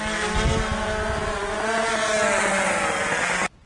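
DJI Phantom 2 quadcopter hovering close by, its rotors giving a steady buzz that wavers slowly up and down in pitch. The buzz cuts off suddenly near the end, leaving only faint background.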